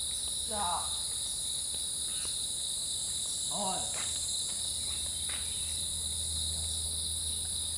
In the woods, Bird sounds, Cicada sounds
Zoom H2n MS+XY
18 May 2016, 05:47